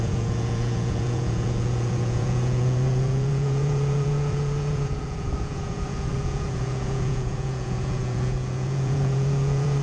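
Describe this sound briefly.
Kawasaki inline-four superbike engine heard from the rider's seat over rushing wind.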